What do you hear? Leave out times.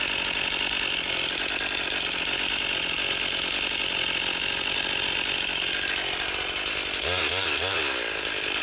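Two-stroke chainsaw running steadily at idle.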